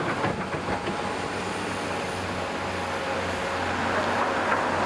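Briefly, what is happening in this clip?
Tracked excavators' diesel engines running and working: a steady drone with a few held engine tones that shift in pitch now and then, dipping briefly a few times.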